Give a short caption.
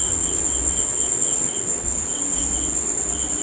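Crickets chirping: a steady high trill with a repeating pulsed chirp underneath.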